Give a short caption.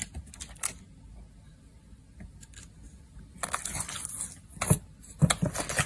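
A pug crunching and chewing a freeze-dried venison treat: irregular spells of crisp crunching and crinkling.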